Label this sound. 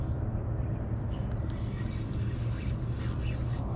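engine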